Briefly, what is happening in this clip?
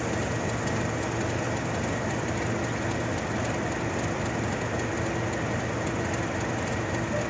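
English Electric Class 37 diesel locomotive's V12 engine running steadily.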